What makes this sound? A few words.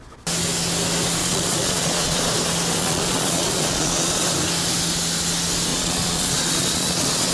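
pressure washer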